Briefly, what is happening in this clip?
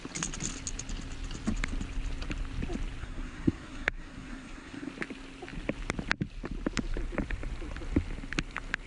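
Rain pattering on a boat and tapping on the camera, irregular sharp little clicks over a low rumble of wind on the microphone. A faint steady hum sits underneath for most of it.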